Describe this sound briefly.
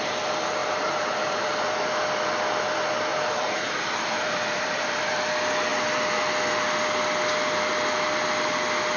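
Corded stick vacuum cleaner running steadily, its motor whine holding one pitch, with a few brief knocks along the way.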